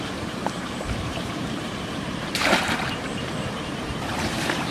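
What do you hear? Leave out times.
Shallow stream water trickling steadily through a gap in a mud bank.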